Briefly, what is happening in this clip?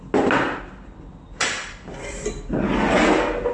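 The upper casing of a UC501 IP-PBX being pulled off its chassis by hand.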